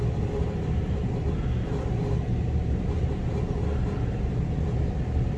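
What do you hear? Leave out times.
Steady low rumble and hiss of background room noise, with no distinct event.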